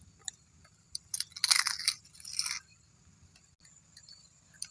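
Homemade fried potato chips crunching as they are bitten and chewed, with a cluster of crisp crunches about one and a half to three seconds in.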